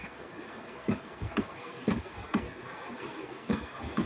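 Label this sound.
computer clicks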